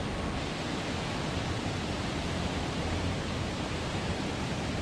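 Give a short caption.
Steady rush of water spraying and splashing down from a water-park play structure's fountains and spray nozzles into the shallow pool.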